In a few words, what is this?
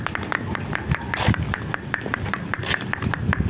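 clicking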